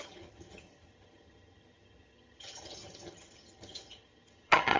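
Kitchen sink tap running in short spells as frozen dumplings are rinsed under it on a plate, ending in a much louder burst of water near the end.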